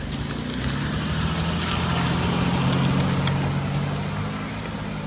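A car driving past, its engine hum and tyre noise growing louder to a peak about three seconds in and then fading away.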